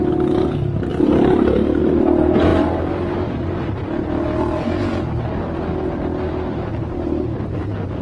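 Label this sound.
ATV engine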